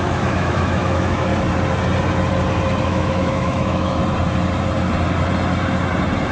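Kubota combine harvester's diesel engine and machinery running steadily, a constant loud low hum with a steady higher tone over it.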